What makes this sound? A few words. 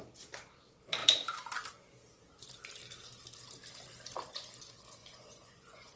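pouring water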